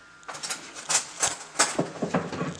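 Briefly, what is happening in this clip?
Irregular clinks and knocks of cutlery and kitchen utensils as a large knife is fetched.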